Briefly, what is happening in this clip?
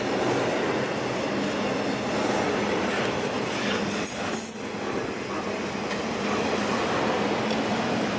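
Double-stack intermodal container cars rolling past at track speed: a steady rumble of wheels on rail with occasional clacks over joints.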